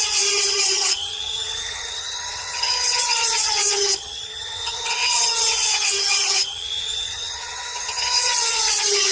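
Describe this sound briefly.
Handheld electric rotary grinder with a 7/32-inch stone sharpening a chainsaw chain's cutters one after another: a high whine that sags in pitch and gets louder as the stone is pressed into each cutter.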